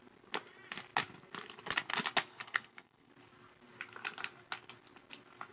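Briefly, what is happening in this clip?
Crinkling of a foil snack pouch being handled and tipped, with dry, crisp vegetable chips pouring out and clattering onto a ceramic plate, in several bouts of clicks and crackles.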